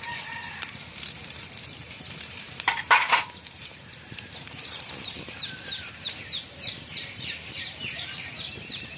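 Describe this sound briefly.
Open wood fire crackling steadily under skewered fish.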